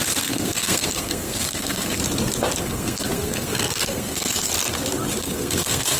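Thin clear plastic bag crinkling in irregular bursts as a cat shifts about inside it and a sock-covered hand paws at it, the loudest rustle about five and a half seconds in.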